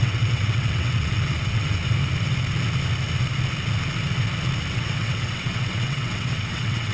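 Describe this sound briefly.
A 1954 Piper L-21B Super Cub's engine and propeller running steadily at power, with wind rush, as the plane rolls fast over a grass strip and skims just above it. The level eases slightly over the stretch.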